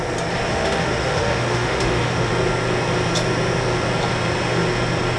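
Steady mechanical hum and hiss of a running machine, with one faint small click about three and a half seconds in.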